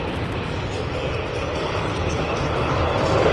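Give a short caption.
Lockheed Martin F-22 Raptor's twin Pratt & Whitney F119 turbofan engines, loud jet noise during an aerobatic display.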